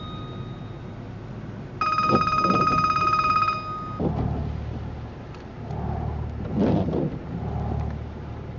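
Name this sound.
car horn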